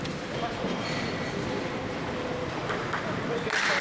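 Table tennis ball clicking off the bats and table in a few sharp, separate hits, in a reverberant sports hall, with a louder burst near the end.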